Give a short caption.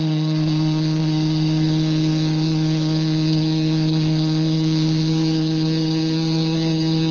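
Homemade gasoline-fuelled valveless pulsejet (thermojet) running.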